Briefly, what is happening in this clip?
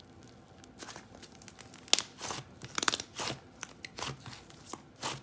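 Slime OG's Kawaii Squish, a thick, clay-heavy butter slime, being pressed, stretched and pulled apart by hand: irregular soft pops, clicks and tearing sounds.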